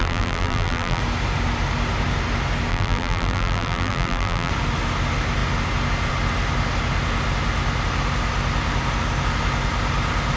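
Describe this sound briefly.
Dump truck's diesel engine running steadily, heard from inside the cab.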